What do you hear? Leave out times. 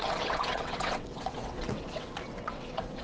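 A wooden dal ghotni (hand churner) mashing and stirring sattu flour into water in a steel bowl.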